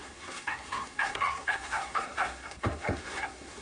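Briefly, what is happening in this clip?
Young Maltese puppies squeaking and whimpering in two quick runs of short, high cries.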